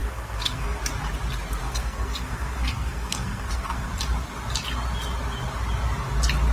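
Wet mouth clicks and lip smacks from someone chewing soft boiled banana, coming unevenly about twice a second, over a low steady hum.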